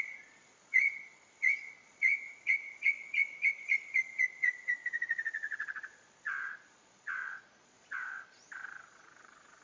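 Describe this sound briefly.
A bird singing.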